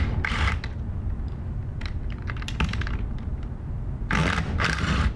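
Cordless 3/8-inch impact gun hammering in short bursts as it loosens the bolts of a metal diaphragm pump's discharge manifold: once just after the start, briefly about half a second in, and again near the end. Light metallic clicks of the socket and bolts come in between.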